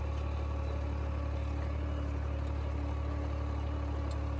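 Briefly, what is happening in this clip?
Small vineyard tractor's engine running steadily under load, close up, as it pulls a soil-working implement through compacted ground between the vine rows.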